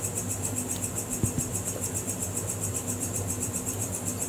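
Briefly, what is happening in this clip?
A steady low motor hum runs throughout.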